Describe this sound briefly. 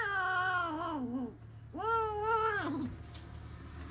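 Cats yowling during mating: three long, wavering caterwauls.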